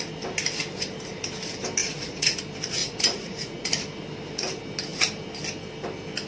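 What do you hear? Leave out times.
Hand whisk scraping and clicking irregularly against a glass bowl while ghee and sugar are beaten together by hand to dissolve the sugar into the fat; faint, with many small ticks.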